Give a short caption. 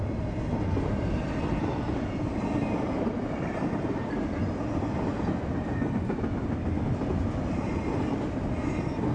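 Double-stack container train rolling steadily past close by: a continuous rumble of its well cars' steel wheels on the rails, with repeated clicks as the wheels run over the rail joints.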